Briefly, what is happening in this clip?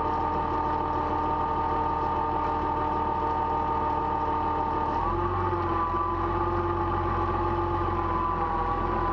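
Old tractor engine running steadily at idle.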